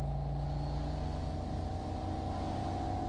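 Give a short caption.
Simulated sports-car engine and exhaust sound from a phone app, played through the car's speakers and following the real car's revs.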